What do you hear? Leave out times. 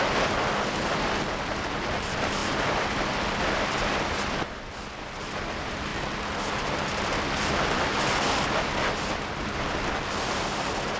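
Wind buffeting the microphone of a motorboat under way, over the steady hum of its engine.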